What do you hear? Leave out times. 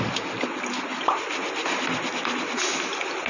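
A paint brush's bristles being rubbed and squeezed by hand while liquid is poured over them from a plastic bottle, a steady rubbing hiss. Sharp clicks and knocks come now and then.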